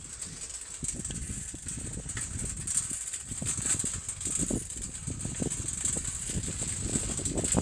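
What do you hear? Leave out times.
Handling and movement noise on a handheld phone microphone outdoors.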